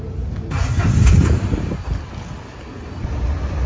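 A motor vehicle passing on the street: its noise swells about a second in and fades again, over a steady low rumble.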